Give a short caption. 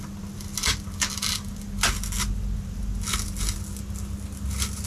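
Utility knife cutting a vinyl sticker on cardboard.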